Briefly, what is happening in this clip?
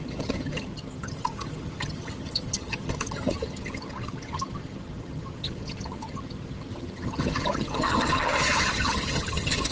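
Cinereous vulture bathing in a shallow rock pool.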